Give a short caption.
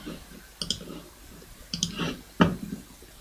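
A few quiet computer mouse clicks, irregularly spaced.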